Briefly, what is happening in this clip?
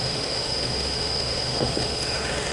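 Steady low hum with a faint, constant high whine, broken by a few light clicks.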